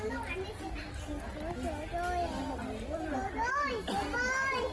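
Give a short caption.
A toddler babbling and vocalising without clear words.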